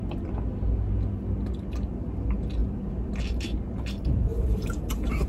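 A person chewing food, with scattered small crunches and clicks over a low steady hum.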